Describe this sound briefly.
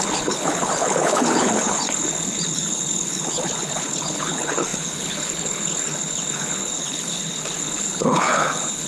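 Steady high-pitched trilling of insects, crickets or similar, holding two even pitches.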